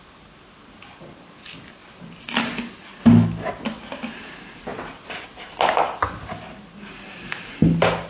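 Purple plastic mixing bowl being handled on a kitchen scale and set down on the table. A few sharp knocks and clatters, the loudest about two and a half seconds in and a quick run of them near the end.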